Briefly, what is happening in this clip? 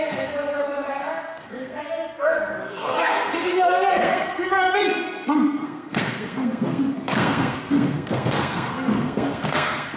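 Wordless voices vocalising a beat.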